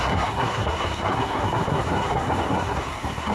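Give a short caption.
Motorbike running on the move, with continuous engine and road noise and some wind on the microphone.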